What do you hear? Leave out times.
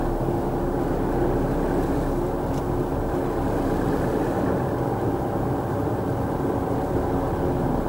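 Steady driving noise of a car heard from inside the cabin at highway speed.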